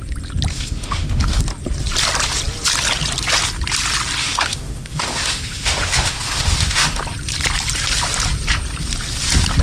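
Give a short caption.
Shallow water in a flooded field sloshing and splashing irregularly as hands work through it.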